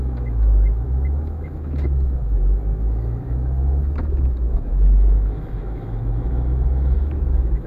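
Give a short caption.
Car running, heard from inside the cabin: a low engine and road rumble.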